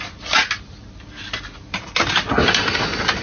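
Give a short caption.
Unglued plastic parts of an Airfix 1:72 B-17G kit clicking and rustling as they are handled and pressed together in a dry fit.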